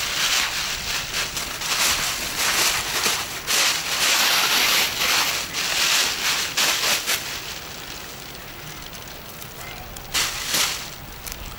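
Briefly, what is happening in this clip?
Irregular crinkling and crackling of a Blizzard survival sleeping bag's plastic material as it is handled and spread out on a straw bed.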